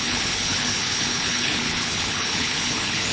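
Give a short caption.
Steady machinery noise of a running PVC pipe extrusion line, its motors and pumps droning evenly under a constant high whine.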